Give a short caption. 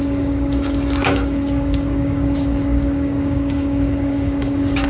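Hands handling electrical wires and plastic wire nuts while splicing photocell leads, giving scattered small clicks and rustles, a couple of them sharper. A steady hum runs underneath.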